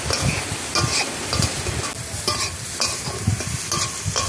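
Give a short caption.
Sliced onions, capsicum and chillies sizzling in oil in a metal kadai while a metal spatula stirs and scrapes them.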